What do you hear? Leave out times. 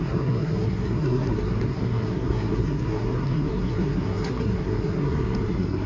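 Steady cabin drone inside an Airbus A220 in flight: its Pratt & Whitney PW1500G geared turbofans and the airflow over the fuselage make a loud, even, low rumble, with a faint steady whine above it.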